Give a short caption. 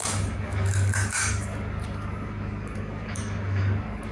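Crisp, hollow pani puri shells cracking as fingertips break holes in their tops.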